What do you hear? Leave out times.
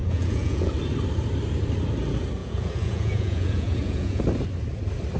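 Steady low rumble of a moving road vehicle, engine and road noise heard from on board during a ride.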